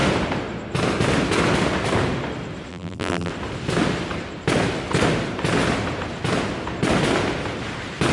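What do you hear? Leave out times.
Aerial fireworks bursting in a steady barrage.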